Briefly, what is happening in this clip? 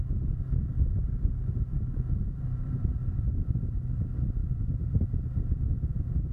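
Kawasaki Versys 650's parallel-twin engine running steadily under way, with wind rumbling on the bike-mounted microphone.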